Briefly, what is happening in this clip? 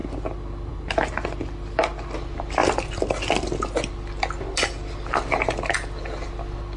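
Sliced tomato, cucumber and carrot pieces tipped and scraped off a plate and a spatula into a bowl of shredded cabbage: irregular soft crunchy rustles and taps as the crisp pieces land.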